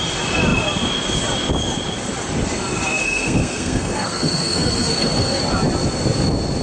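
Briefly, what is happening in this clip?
Electric train of the Flåm Railway running down the line, heard from an open carriage window: a steady rumble of wheels on the rails, with high, thin wheel squeals that come and go as the train takes the curves.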